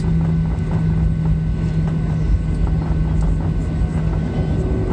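Jet airliner cabin noise from a window seat over the wing while taxiing: the engines make a steady drone over a constant low rumble, with a few faint clicks.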